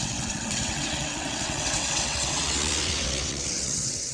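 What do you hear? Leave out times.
Heavy lorry's diesel engine pulling uphill.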